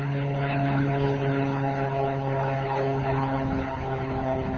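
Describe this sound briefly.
Cessna AgTruck crop-duster's six-cylinder piston engine and propeller droning steadily on a low spraying pass.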